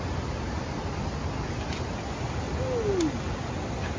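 Fast river current rushing steadily over rocks, with a brief falling tone a little after the midpoint.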